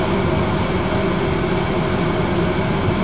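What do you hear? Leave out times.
Tram interior noise: a steady hum with a few held tones over an even rumble.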